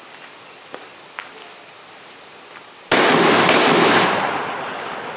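Stoeger Coach Gun, a 12-gauge side-by-side shotgun, fired twice: both barrels, about half a second apart, with a long echo rolling away afterwards. A few light clicks of the gun being handled come before the shots.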